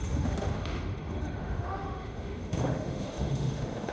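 Outdoor open-air ambience with faint distant voices over a steady low rumble, and a short knock about three seconds in.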